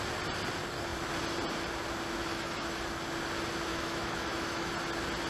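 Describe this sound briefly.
Electric motor and propeller of an AXN Clouds Fly foam FPV plane in steady cruise, heard through the onboard Mobius camera's microphone as a constant hum under heavy wind rush.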